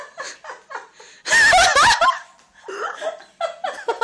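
People laughing in short chuckling bursts, with one loud burst of laughter about one and a half seconds in.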